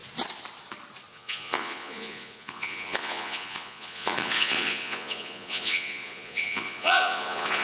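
Tennis serve and rally on a hard court: a string of sharp racket-on-ball hits and ball bounces, with short high squeaks of shoes on the court in the middle of the rally.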